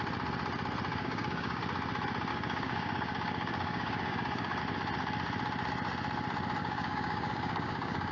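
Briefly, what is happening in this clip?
Small single-cylinder diesel engine running steadily under load, driving a paddy thresher's drum as rice sheaves are fed in, with a steady whine over the engine note.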